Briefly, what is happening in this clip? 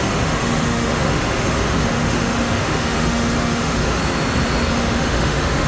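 Steady hum and noise of a machine shop floor with CNC machines running.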